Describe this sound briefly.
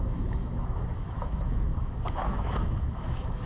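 Steady low rumble of wind on the microphone and a fishing boat out at sea, with faint voices now and then.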